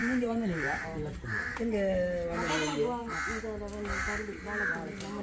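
Several people talking together, with a bird calling in short repeated calls over the voices.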